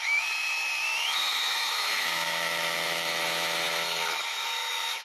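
DeWalt rotary drill boring a hole into concrete: a steady motor whine that steps up in pitch about a second in, runs for about five seconds, then stops.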